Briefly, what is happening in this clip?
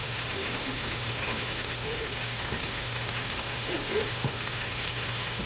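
Food deep-frying in hot oil in a Farberware electric deep fryer: a steady sizzle.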